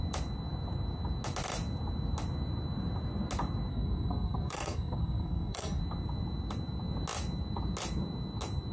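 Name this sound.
plastic screws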